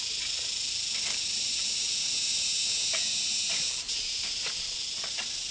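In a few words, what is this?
hoe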